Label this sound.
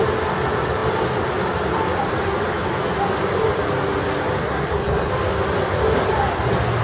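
room tone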